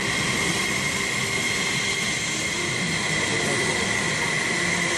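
Fighter jet engine running on the ground: a steady high whine over an even rushing hiss.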